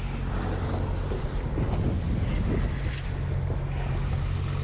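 Boat engine idling with a steady low hum, under wind noise on the microphone.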